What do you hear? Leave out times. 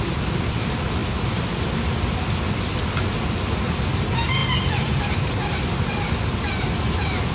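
Steady rain falling.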